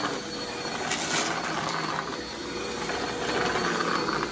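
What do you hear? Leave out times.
Cordless stick vacuum running with a steady motor whine.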